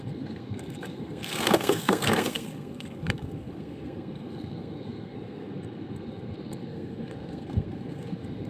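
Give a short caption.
Wind on the microphone on an open beach: a steady low rumble that swells in gusts.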